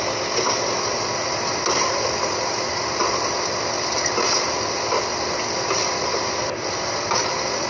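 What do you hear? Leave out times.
Plastic snack bags crinkling and being set down over a low hum.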